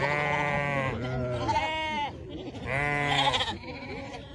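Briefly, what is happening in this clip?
A yard full of young sheep bleating, with many overlapping calls one after another.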